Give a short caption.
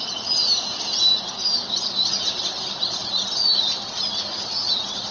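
Bird calls.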